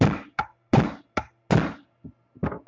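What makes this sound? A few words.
knocking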